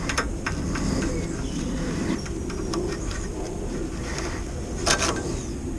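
Light metallic clicks and rattles of a chain-type oil filter wrench being fitted and handled around the oil filter, with a louder clatter about five seconds in, over a steady faint background hum.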